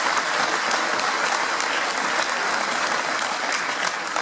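Audience applauding: dense, steady clapping from a large crowd, easing off slightly near the end.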